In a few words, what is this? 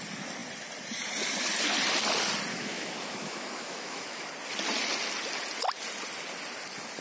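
waves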